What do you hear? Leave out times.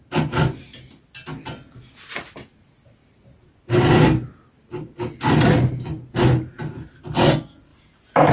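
Hand hacksaw sawing into a blue cylindrical rechargeable battery cell held in a small bench vise.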